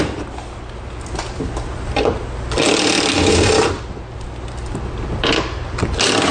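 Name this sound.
power tool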